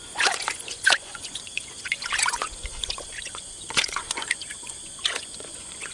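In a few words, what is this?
water splashing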